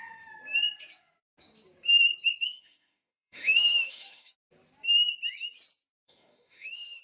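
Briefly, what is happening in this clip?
Sooty-headed bulbul (kutilang) singing.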